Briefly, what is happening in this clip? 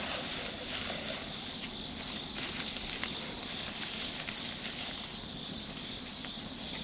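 Insects chirring in a steady high-pitched chorus, with scattered rustles and light clicks of someone moving about close by.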